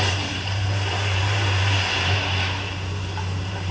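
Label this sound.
music drone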